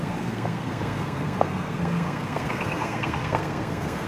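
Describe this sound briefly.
Street ambience: a steady low traffic hum.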